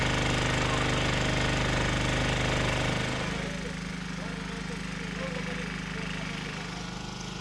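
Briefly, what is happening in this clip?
An engine running steadily at a constant pitch, its sound changing a few times along the way.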